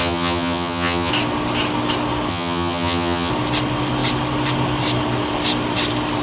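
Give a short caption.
Tombow brush marker flicked across paper in short strokes, a run of light, quick ticks and scratches.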